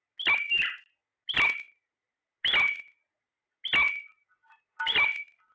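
Caged Alexandrine parakeets giving five loud, harsh calls, each short and sharp-edged, about one a second.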